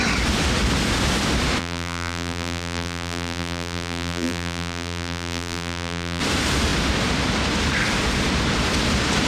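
Steady rush of a waterfall and fast river, with a few short pained groans and whimpers from an injured man.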